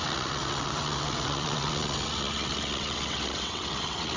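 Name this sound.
aircraft engine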